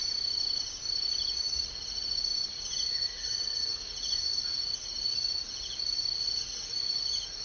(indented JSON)
{
  "title": "Maweni Farm, Soni, nr Lushoto, Tanzania - evening, birds - inhabited landscape 3",
  "date": "2011-12-07 18:11:00",
  "latitude": "-4.86",
  "longitude": "38.38",
  "altitude": "1284",
  "timezone": "Africa/Dar_es_Salaam"
}